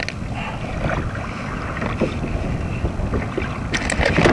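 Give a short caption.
Water slapping and lapping against a plastic sit-on-top kayak's hull.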